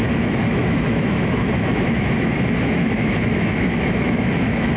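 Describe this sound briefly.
Steady interior running noise of an E7/W7-series Hokuriku Shinkansen travelling at speed through a tunnel: a constant low rumble with a hiss over it, even in level throughout.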